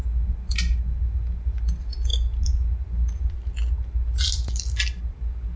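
A few short, light scrapes and clicks as a crunchy chip is dragged through a small plastic dip cup and the cup is handled, scattered over a low steady hum.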